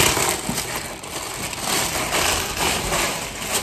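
A clear plastic packaging bag crinkling as a pair of pants is pulled out of it. It is loudest in the first half-second, then fades to fainter, uneven rustling.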